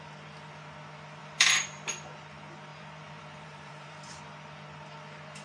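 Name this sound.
kitchen tap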